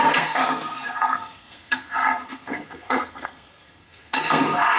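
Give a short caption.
A steel slotted spoon clinking and scraping against a non-stick kadai and a steel plate as roasted dry fruits are scooped out of ghee and tipped onto the plate. The clatters come one at a time in an irregular string, with short quiet gaps between.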